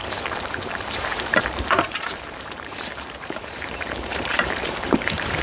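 Potatoes being peeled with a kitchen knife and set down on a wooden cutting board: a handful of sharp taps and knocks, the loudest about one and a half seconds in, over a faint steady background hiss.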